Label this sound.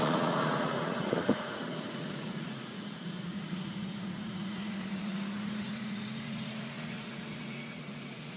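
go-kart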